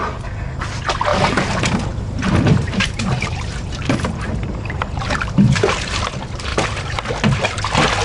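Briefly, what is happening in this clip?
Dog pawing and splashing in the water of a plastic kiddie pool: irregular splashes and sloshing.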